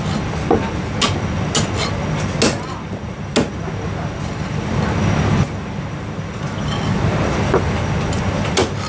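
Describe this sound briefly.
Cleaver chopping marinated goose wing on a thick wooden chopping block.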